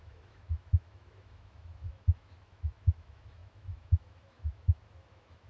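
A border collie's heartbeat picked up by an iPhone microphone pressed against its chest: low lub-dub double beats, about one pair a second, slightly uneven in spacing.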